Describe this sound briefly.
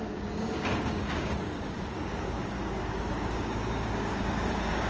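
Cummins N14 diesel engine of a loaded truck running under way, its note rising and falling through the gears.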